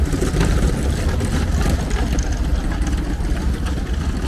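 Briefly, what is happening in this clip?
Steady city street ambience: a continuous low traffic rumble with general urban noise and no single event standing out.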